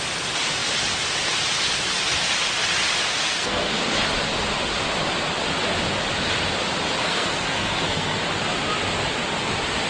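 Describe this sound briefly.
Lower Emerald Pool waterfall pouring off the sandstone cliff rim and splashing down, a steady rush of falling water running high with spring snowmelt.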